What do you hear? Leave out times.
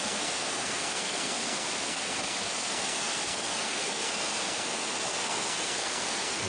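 Waterfall pouring onto rock and into a pool.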